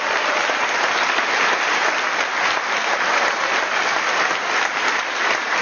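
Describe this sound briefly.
Audience applauding: dense, steady clapping.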